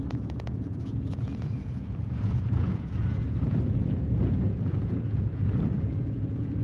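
Road and wind noise from a moving vehicle: a steady low rumble.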